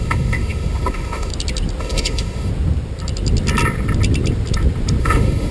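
Small birds at a metal sunflower-seed feeder: quick runs of sharp clicks and ticks, heaviest in the middle with a last burst near the end, over a low steady rumble of wind on the microphone.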